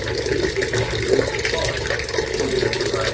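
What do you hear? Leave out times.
Small garden fountain, water splashing and trickling steadily, with a few light clicks.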